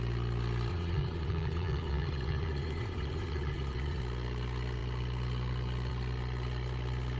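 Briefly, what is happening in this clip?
Diesel tractor engines running flat out and lugging under heavy load as the tractors pull against each other. The result is a loud, steady drone that holds one pitch.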